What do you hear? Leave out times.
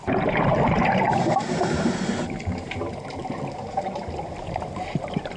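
A scuba diver's own breathing, picked up underwater by a mask-mounted camera: two long bursts of exhaled regulator bubbles.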